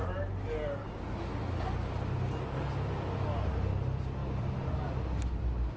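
Low, steady rumble of downtown street traffic, with a heavy engine running close by, under people's voices.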